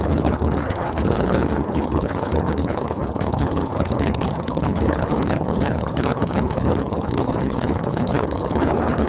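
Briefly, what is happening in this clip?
Heavy, steady wind noise buffeting the action camera's microphone on a road bike descending at about 40 mph.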